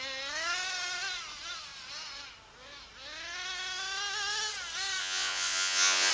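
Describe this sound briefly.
The small two-stroke nitro engine of a radio-controlled HPI Rush Evo truggy, revving up and down again and again as it is driven about, its pitch rising and falling in short sweeps.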